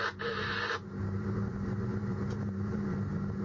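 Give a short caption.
Steady low rumble and hum of a locomotive running, heard from inside its cab.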